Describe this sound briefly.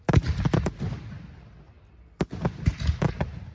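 Aerial firework shells bursting in a steady sequence.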